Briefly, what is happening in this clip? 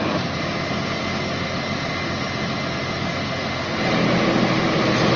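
A heavy vehicle's engine running.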